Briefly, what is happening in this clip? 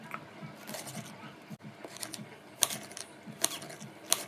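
Kitchen knife chopping spring onions on a chopping board: sharp clicks of the blade striking the board.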